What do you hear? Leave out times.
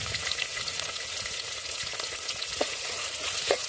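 Sliced onions and green chillies sizzling in hot oil with curry leaves, a steady high hiss.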